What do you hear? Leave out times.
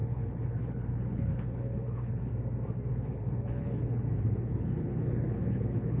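Interior noise of the Resort Asunaro, an HB-E300 series hybrid train, running along the line, heard inside the passenger cabin: a steady low hum over an even rumble of wheels on rail, with scattered faint clicks.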